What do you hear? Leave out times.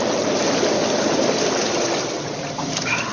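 Bestway Lay-Z-Spa Miami inflatable hot tub's air-bubble jets churning the water.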